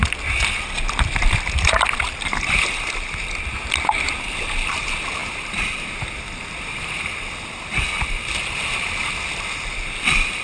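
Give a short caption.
Sea water splashing and sloshing around a camera held at the water's surface by a swimmer, in irregular bursts of splashes from arm strokes.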